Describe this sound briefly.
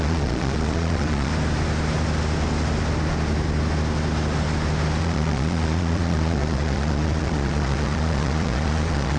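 Light aircraft's engine and propeller droning steadily in level cruise, with an even rush of airflow.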